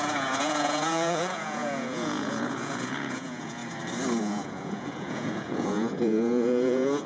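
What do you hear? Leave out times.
Motocross dirt bike engine being ridden, its pitch rising and dropping back several times as the throttle is opened and closed.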